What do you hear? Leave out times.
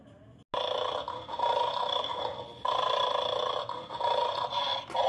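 Toy bulldog's built-in speaker playing a loud dog-growl sound.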